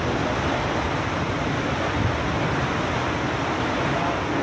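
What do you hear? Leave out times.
Gale with heavy rain: a steady, dense rush of wind-driven downpour on the street.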